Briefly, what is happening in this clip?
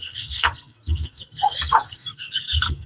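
Aseel chickens clucking while they peck food from a bowl, with many quick, irregular taps of their beaks against the bowl.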